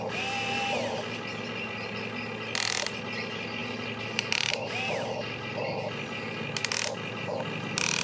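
Huina RC excavator's small electric motors and gearboxes whining as the boom, arm and bucket move, the whine gliding up and down in pitch as each motion starts and stops. Several short harsh rasps cut in as the bucket works the sand.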